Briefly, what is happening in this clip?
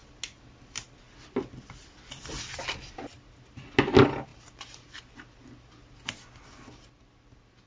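Paper packaging handled close up: paper stickers slid into a paper envelope and the envelope folded, the paper rustling and crinkling in bursts. Sparser rustles and clicks follow.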